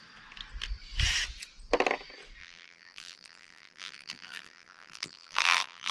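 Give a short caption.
Power drill run in short bursts.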